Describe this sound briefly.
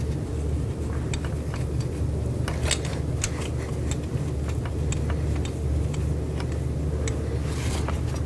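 Scattered small metal clicks and clinks of bolts being started by hand into a transmission bracket.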